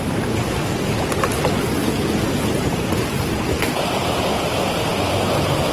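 Steady rush of a shallow mountain stream running between snow and ice, with a sharp click about four seconds in.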